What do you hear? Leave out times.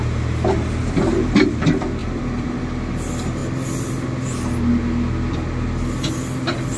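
JCB backhoe loader's diesel engine running steadily while it works, with sharp knocks and clanks now and then.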